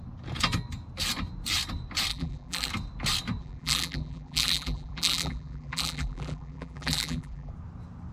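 Hand ratchet with an 8 mm hex bit tightening a harness bar's mounting bolt, clicking about twice a second with a faint ringing after each stroke, stopping shortly before the end.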